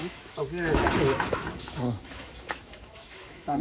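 A man's voice in short, indistinct spoken phrases.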